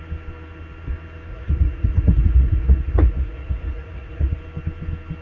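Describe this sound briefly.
Steady electrical hum with a few fixed tones in it, from the recording setup.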